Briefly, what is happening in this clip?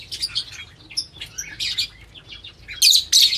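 Lovebirds chirping and chattering: many short, high-pitched chirps in quick clusters, broken by brief lulls.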